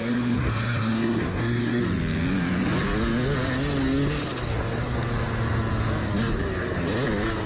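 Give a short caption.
Dirt bike engine heard from on board, revving up and easing off again and again as it is ridden around a motocross track.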